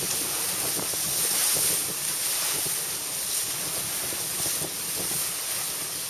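Wind buffeting the microphone over water rushing and splashing along the hull of a moving boat, a steady noise throughout.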